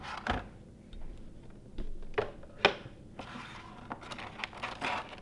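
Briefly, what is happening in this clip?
Handling noise from a diecast model airplane's packaging: a clear plastic tray and cardboard box being pulled open, with scattered clicks, knocks and plastic rustling.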